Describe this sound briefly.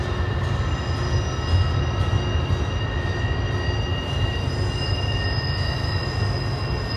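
Intermodal freight cars rolling slowly round a tight curve: a steady low rumble of wheels on rail.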